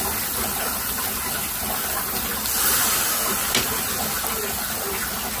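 Marinated chicken tikka pieces on metal skewers sizzling over a small kettle barbecue grill, a steady hiss, with one sharp click about three and a half seconds in.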